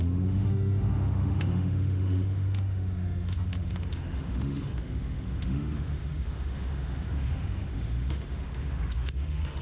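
Engines of other race cars running past on the track, their pitch rising and falling as they go by, with scattered sharp clicks and knocks close by.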